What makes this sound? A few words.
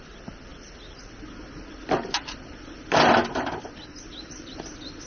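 knocking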